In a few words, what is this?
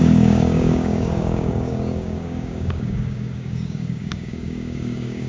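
motorcycle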